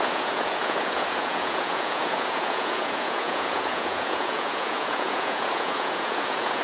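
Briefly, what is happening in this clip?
Heavy downpour: rain falling in a steady, even hiss, heard from under a palm-thatch roof.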